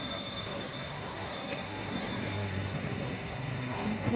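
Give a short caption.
Arduino-controlled mini CNC router running a test program: its stepper motors drive the spindle head across the bed, with low motor tones that shift in pitch as each move changes. A thin, steady high whine runs over them.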